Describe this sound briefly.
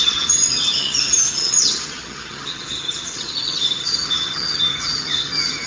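Small songbirds singing.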